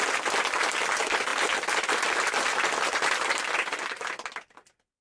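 Applause, a dense clatter of many hands clapping, that fades out about four and a half seconds in and stops.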